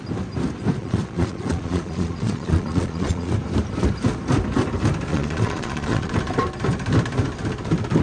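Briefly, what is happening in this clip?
Jaw crusher running and crushing rock: dense, irregular knocks and cracks over a steady low mechanical drone.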